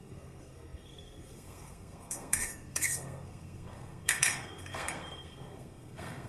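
Metal cutlery clinking as a knife and fork crumble paneer and tap against a bowl and plate: a handful of sharp clinks, in two clusters about two and four seconds in.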